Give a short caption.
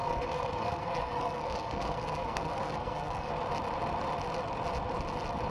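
Steady rush of wind and road noise on a bike-mounted action camera riding at speed, with a constant hum and no change in level.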